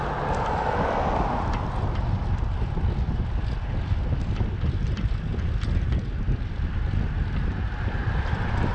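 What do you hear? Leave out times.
Wind buffeting a bike-mounted microphone while riding, a steady low rumble, with passing car tyre noise swelling and fading several times.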